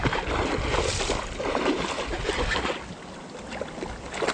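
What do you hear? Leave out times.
Handling noise from a fleece sleeve brushing and rubbing against the chest-mounted camera's microphone as a baitcasting rod and reel are worked, with scattered clicks and knocks and wind rumble on the microphone.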